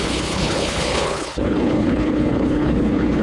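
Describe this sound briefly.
Predator 212 single-cylinder four-stroke engine with its governor removed, driving a go-kart at high rpm on charcoal lighter fluid mixed with two-stroke oil, pinging under the load.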